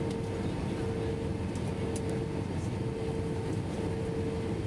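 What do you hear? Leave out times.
Airliner cabin noise on final approach: a steady loud rumble of the engines and airflow heard through the cabin.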